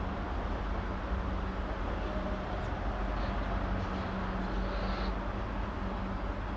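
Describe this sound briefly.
Norfolk Southern diesel locomotive's engine running steadily as it moves along the yard track with covered hopper cars, with a level drone and rolling rail noise.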